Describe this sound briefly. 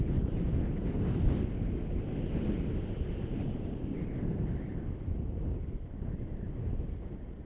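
Wind buffeting the camera microphone in flight under a tandem paraglider.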